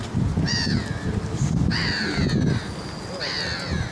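A bird calling three times, each call a harsh falling note, the middle one the longest, over low rumbling noise.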